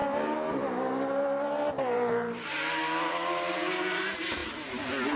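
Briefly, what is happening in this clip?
Race car engine revving hard up a hill-climb course, its pitch breaking at each gear shift.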